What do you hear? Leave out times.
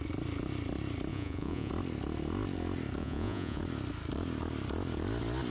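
Tuned Yamaha Raptor sport quad's single-cylinder four-stroke engine revving hard and dropping back again and again as it drifts over loose dirt.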